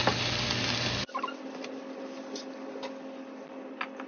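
Food sizzling in a frying pan for about a second, cutting off abruptly. Then a quiet room with a steady low hum and a few light clicks.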